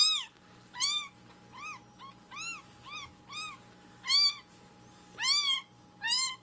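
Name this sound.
kitten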